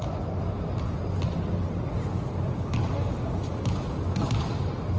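Volleyball being hit and bouncing on the court, echoing in a large covered hall: several sharp thuds spread through, over a steady low hum and faint distant voices.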